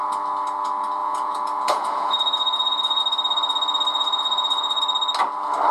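Model-railway DCC sound decoder playing a guard's despatch whistle over the Class 91 electric locomotive's steady stationary hum: after a click about one and a half seconds in comes one long trilling whistle of about three seconds, which stops abruptly with another click.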